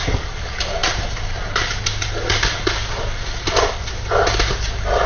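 Dog splashing and pawing in a muddy puddle: irregular wet slaps and splashes over a steady low rumble.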